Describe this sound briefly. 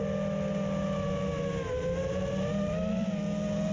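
Onboard sound of a 5-inch FPV racing quadcopter's four brushless motors and propellers: a loud, buzzing whine whose pitch rises and falls with the throttle as it flies.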